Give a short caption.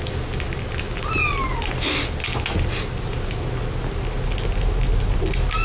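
Kitten mewing.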